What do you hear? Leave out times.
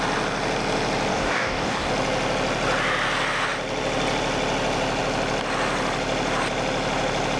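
Engine of a Wood-Mizer portable band sawmill running steadily.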